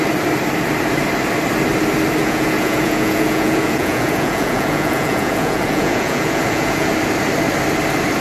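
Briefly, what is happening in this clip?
PVS-45 jet-flushed wire-cut EDM machine running, a steady mechanical hum with a faint high whine and the wash of coolant jets pouring over the workpiece.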